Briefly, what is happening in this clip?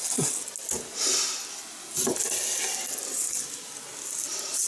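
Kitchen knife cutting raw chicken breast on a plastic cutting board: irregular knocks and clicks of the blade striking the board.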